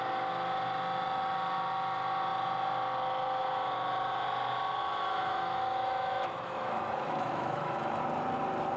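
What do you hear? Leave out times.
Hydraulic power unit of a Y81-130 metal baling press running with a loud, steady whine made of several tones.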